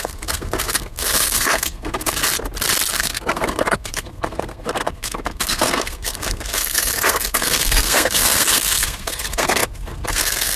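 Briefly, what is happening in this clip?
Thin clear plastic parts bags crinkling and being torn open by hand, in irregular stretches, with small clicks as loose plastic pieces are handled.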